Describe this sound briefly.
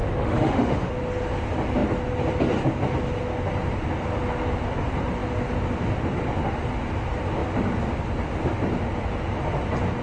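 Running noise heard from inside a moving electric commuter train: a steady low rumble of wheels on rail, with a constant humming tone over it.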